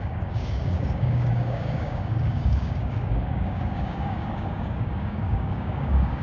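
Steady low rumble of outdoor background noise, with no distinct sound from the work standing out.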